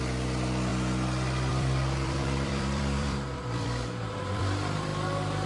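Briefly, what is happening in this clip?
Two tractor diesel engines, a Kubota 5501 and a New Holland 3600, running hard under heavy load as they pull against each other in a tug-of-war.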